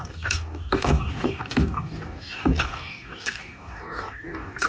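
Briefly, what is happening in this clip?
A person chewing mouthfuls of fried suji (semolina) puri with curry close to the microphone: a run of irregular wet mouth clicks and smacks.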